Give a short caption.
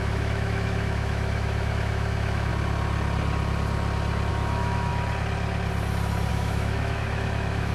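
John Deere 4044R compact tractor's four-cylinder diesel engine running steadily at low revs as its front loader lifts a box blade on a chain, with a couple of light clanks.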